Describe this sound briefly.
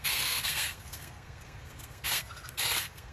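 Dry vines and brush rustling and crackling as they are pulled by hand from a chain-link fence, in a few short bursts.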